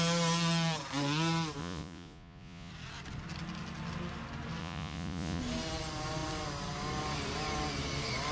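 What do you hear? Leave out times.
Small dirt bike engine revving hard close by, its pitch climbing and dropping again and again as the rider shifts.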